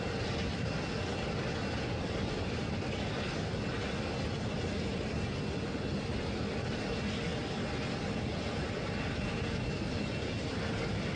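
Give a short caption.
Jet engines running on an aircraft carrier's flight deck.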